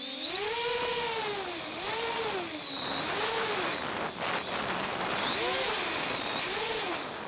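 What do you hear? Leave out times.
FPV quadcopter's brushless motors and propellers whining in flight, heard from the drone's onboard camera.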